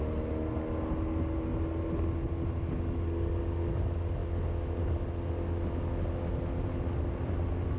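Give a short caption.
Outboard motor on a small skiff accelerating.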